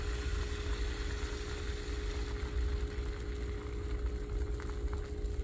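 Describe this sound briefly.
Pancake batter sizzling in a hot oiled frying pan as it is poured in.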